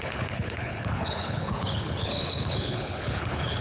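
Basketball dribbled on a hardwood gym floor: a run of bouncing thuds. A couple of short high sneaker squeaks come about two seconds in.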